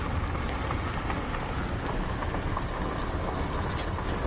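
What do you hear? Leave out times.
A car driving slowly, heard from inside the cabin as a steady road and engine rumble.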